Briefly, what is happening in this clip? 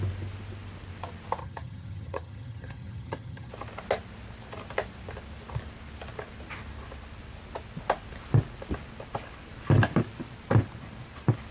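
Scattered light clicks and taps of a screwdriver working screws out of the hard plastic back of a small solar panel, with a few sharper knocks of the parts being handled.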